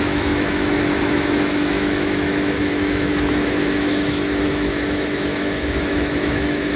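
Street ambience dominated by a steady mechanical hum that holds one pitch, with a faint wash of background noise and no distinct events.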